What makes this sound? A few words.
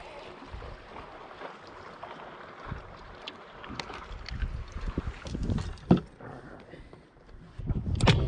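trolling motor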